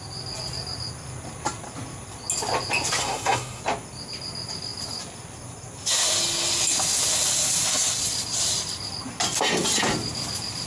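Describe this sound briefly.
Kitchen clatter as pots and utensils are handled.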